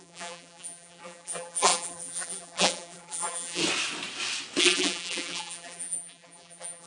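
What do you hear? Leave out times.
A dog nosing and pawing a food-dispensing ball around a hard floor.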